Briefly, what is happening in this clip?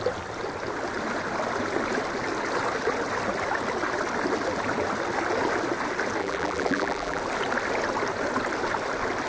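Small snowmelt stream running over stones.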